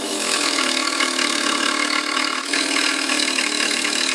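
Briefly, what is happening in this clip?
Scroll saw running with a steady hum, its blade cutting through a thin wooden board for most of the stretch as a loud, buzzing cut that shifts a few times as the cut turns.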